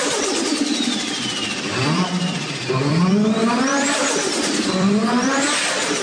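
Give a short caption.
A car engine revved repeatedly, its pitch climbing and dropping with each rev.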